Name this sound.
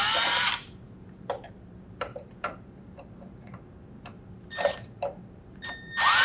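drill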